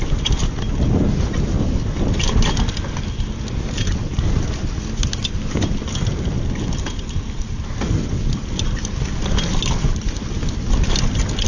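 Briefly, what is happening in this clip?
Mountain bike ridden along a dirt trail: a steady low rumble of tyres and wind on the microphone, with frequent rattles and clicks from the bike over bumps.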